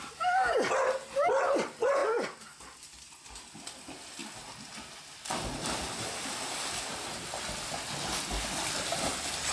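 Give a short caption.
Yellow Labrador retrievers barking: a quick run of short barks, a pause.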